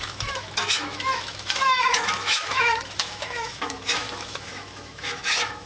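A metal spatula scrapes and taps on a Blackstone flat-top griddle as pancakes are flipped, over the sizzle of frying. There are repeated short strokes throughout, and brief pitched sounds that rise and fall about one and a half to two and a half seconds in.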